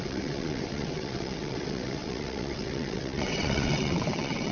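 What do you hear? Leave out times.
Loud, steady engine and running-gear noise heard from inside a military vehicle.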